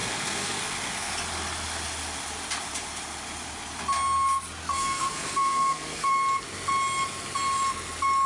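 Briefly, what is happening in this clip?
A 1999 International 4900 dump truck's DT530 diesel engine running.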